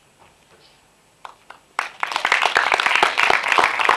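An audience applauding, starting suddenly about two seconds in after a near-quiet pause with a few faint clicks.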